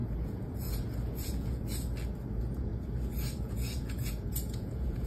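Bandage scissors snipping through the soft padding under an arm cast: a series of short, sharp snips.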